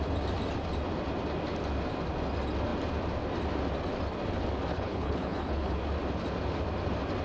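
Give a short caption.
Highway coach driving at speed, heard from inside the cabin: a steady low rumble of engine and road noise.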